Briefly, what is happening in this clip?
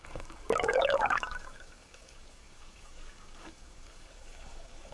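Underwater audio during a speargun hunt.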